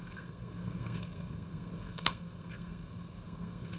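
Cat chewing a chicken wing: faint chewing with one sharp crunch of bone about two seconds in.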